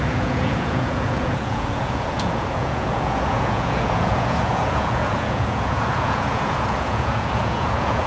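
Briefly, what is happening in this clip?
Steady rumble of freeway traffic.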